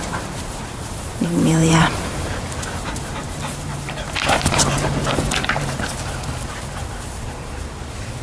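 Poodle puppies at play: a brief whine-like vocal sound about one and a half seconds in, then a cluster of short breathy bursts around the middle, like panting and snuffling.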